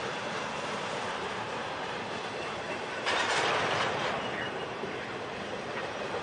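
Freight train cars rolling by on the rails with a steady rumble and clatter of wheels, broken a little over three seconds in by one loud metallic clank that rings for about a second.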